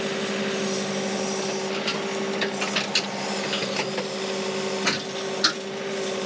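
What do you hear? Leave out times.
John Deere 2038R's three-cylinder diesel engine running steadily at about 2000 RPM while it drives a 270B backhoe that is digging. Over the engine come scraping and scattered knocks from the bucket working the dirt.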